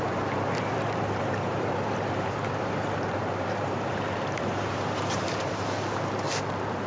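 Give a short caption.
Steady low drone of the lake freighter Joseph L. Block's diesel engines as it passes, under a constant rush of wind and river water, with a few faint high ticks.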